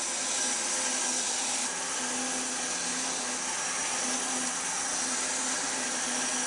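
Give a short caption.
Homemade bandsaw mill's electric motor and belt drive running steadily with the band blade sawing through a very wide cut in elm, a constant machine hum and whine over a steady hiss of cutting. The motor holds its speed under load without straining.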